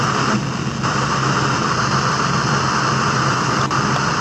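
FM radio receiver hissing with static while tuned to empty frequencies between stations. The hiss breaks briefly twice as the tuning steps to the next frequency.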